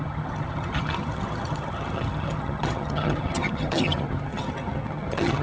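BMX bike rolling over rough concrete with a steady rumble from the tyres, broken by three sharp knocks of the bike hitting the ground, the loudest two about a second and a half apart near the end.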